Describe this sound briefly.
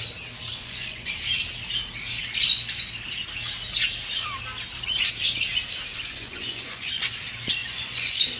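A flock of budgerigars chattering and warbling continuously, a dense mix of quick chirps and trills, over a faint low steady hum.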